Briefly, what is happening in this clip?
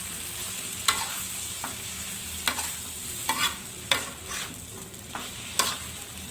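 Metal spatula scraping and tossing pak choy, egg and sauce around a wok.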